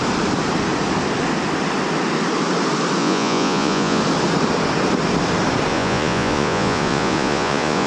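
River rapids rushing steadily: an even, continuous wash of fast whitewater.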